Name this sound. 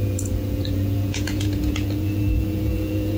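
phone keypad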